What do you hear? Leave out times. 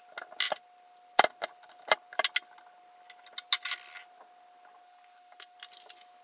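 Irregular metallic clicks and clinks of a small ratchet with a Torx T25 socket and loose steel bolts as the bolts are backed out of a transmission valve body's accumulator plate and set down on a tabletop.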